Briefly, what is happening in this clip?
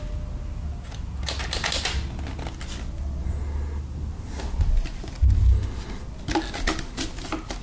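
Plastic clicks, knocks and rattles from handling the Xiaomi G11 stick vacuum's dust bin while it is emptied and taken apart: bin lid, cyclone and filter being unlatched and pulled out. Irregular sharp clicks, with a couple of dull thumps.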